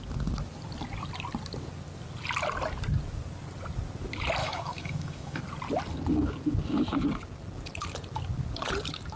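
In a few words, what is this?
water splashing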